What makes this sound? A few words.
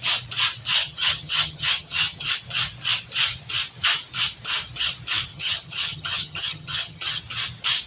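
knife sharpening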